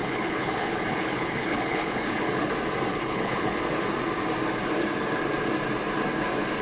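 Borde self-pressurizing naphtha stove burning steadily under a pot of water that is close to the boil: an even, unbroken rushing noise.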